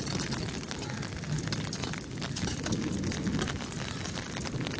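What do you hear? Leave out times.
A short broom sweeping rainwater across a wet path, scratchy strokes over a continuous rushing noise.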